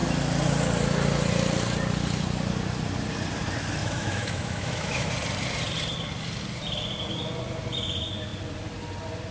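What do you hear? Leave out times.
A motor vehicle passing by.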